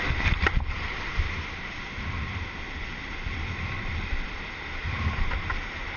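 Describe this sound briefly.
Whitewater rushing around a kayak running a steep, rocky creek gorge, with splashes from the boat and paddle.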